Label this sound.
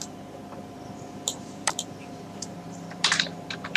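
computer keyboard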